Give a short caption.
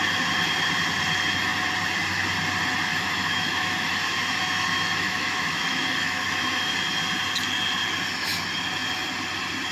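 Motor grader's diesel engine running steadily at work.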